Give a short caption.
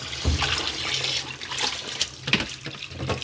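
Kitchen tap running into a basin of water in a stainless-steel sink, with hands splashing in the water now and then as fish are rinsed.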